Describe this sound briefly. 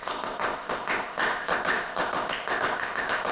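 A group of people clapping: steady applause, a dense run of overlapping hand claps that keeps on without a break.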